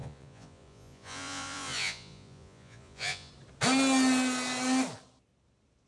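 Battery-powered V2 strapping tool running a strapping cycle. First comes a short burst of the tensioning motor, rising in pitch at its end, then a click. Then the friction-weld motor runs steadily and louder for about a second, and there is another click near the end; the tool is now working normally after repair of its friction-weld function.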